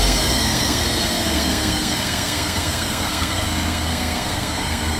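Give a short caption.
Scanima pilot high-shear mixer running: steady electric-motor hum with a constant high whine.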